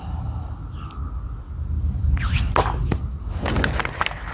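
Small handling sounds from sowing seeds at a table: a short paper rustle and one sharp click about two and a half seconds in, then a scatter of light ticks and rustles as a seed packet is handled.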